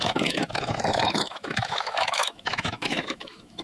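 Plastic lipstick and lip-gloss tubes clattering onto a wooden tabletop as a handful is tipped out and spread, many quick light clicks that thin out and fade over the last second or so.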